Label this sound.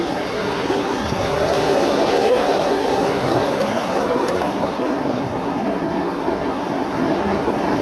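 ocean waves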